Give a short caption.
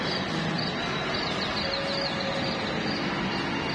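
Carousel turning, its drive mechanism and platform giving a steady mechanical running noise, with a faint steady whine that comes and goes.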